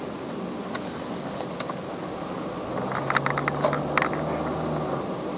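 Car running noise heard from inside the car as it drives slowly, a steady hiss with a low engine hum that comes up for a couple of seconds past the middle. A quick run of sharp clicks sounds around the middle.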